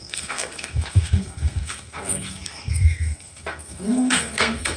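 A dog whimpering faintly in the background, with a few low thumps.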